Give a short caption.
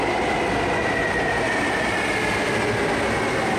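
Kawasaki R143 subway train pulling into an underground station.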